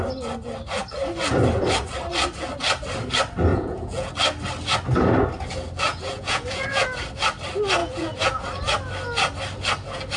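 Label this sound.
handsaw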